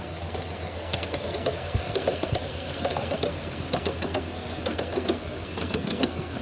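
Large-scale garden model train passing close by, its wheels making a quick, uneven run of light clicks on the track that gets busier about a second in, over a steady low hum.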